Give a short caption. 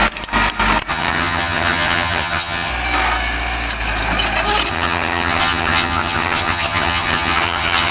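Small crawler bulldozer's diesel engine running under load as the machine pushes soil and rock, with its tracks clattering. A wavering high whine comes and goes over it several times.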